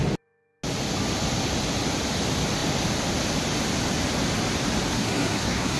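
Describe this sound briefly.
River water pouring over a low weir, a steady rush of white water.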